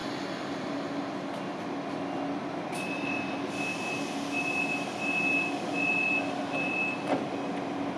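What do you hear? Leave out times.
Regional push-pull train rolling slowly into the platform with a steady hum.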